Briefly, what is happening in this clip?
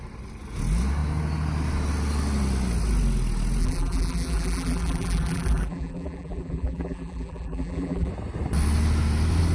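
Diesel engine of a Tata 10-wheeler truck hauling an excavator, revving and labouring under the load on a steep dirt climb, its pitch rising and falling. The sound changes abruptly several times where separate shots are joined.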